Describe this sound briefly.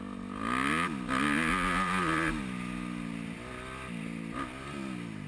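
Four-stroke single-cylinder engine of a 2009 Yamaha YZ250F motocross bike being ridden hard on a dirt track, heard on board, its pitch rising and falling again and again as the rider opens and shuts the throttle and shifts.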